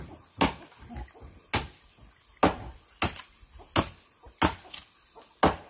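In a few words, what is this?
chopping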